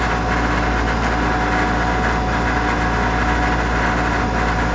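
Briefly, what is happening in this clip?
Steady low hum of room background noise, unchanging.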